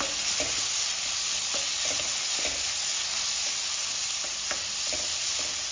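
Chopped onion, green capsicum and tomato sizzling in hot oil in a kadhai, stirred with a spatula that scrapes and taps against the pan at irregular moments.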